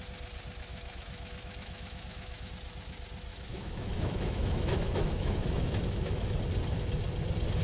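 Railroad motorcar (track speeder) engine running at a steady idle, then opening up and getting louder about three and a half seconds in as the car pulls away along the track. Two sharp clicks come soon after.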